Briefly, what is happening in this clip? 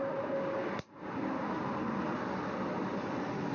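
Steady rushing of a blacksmith's forge fire under its air blast, with a low hum, while the steel bar heats.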